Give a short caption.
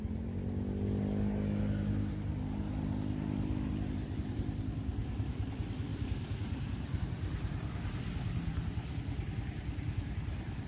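Jet airliner climbing out after takeoff: a loud engine rumble with a slowly sweeping hiss over it, heard over rain and a running motorcycle.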